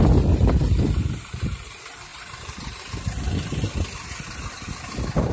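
City bus engine running at a stop, loud at first and dropping quieter after about a second and a half.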